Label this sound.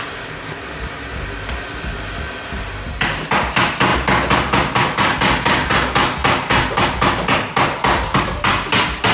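knife chopping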